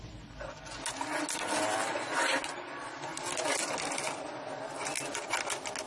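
Scattered light clicks and knocks of a hard plastic rotary-tool case and its plug-in power adapter being handled, coming in small clusters, with a quick run of clicks about four and a half seconds in as the case lid is shut.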